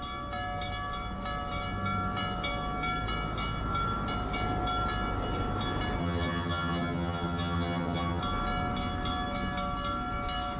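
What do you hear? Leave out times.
Two church bells cast by G. B. De Poli, swung by hand in the Friulian style, ringing continuously with repeated overlapping strikes whose tones hang on without a break.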